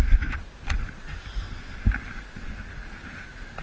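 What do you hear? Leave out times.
Scraping and crunching of a rider sliding over rutted snow, picked up by a helmet-mounted camera.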